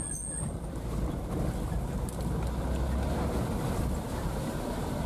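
Isuzu Elf minibus driving over a rough, broken road, heard from inside the cabin: steady engine and road rumble with a few light knocks and rattles.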